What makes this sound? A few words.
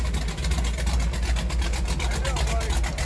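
car engine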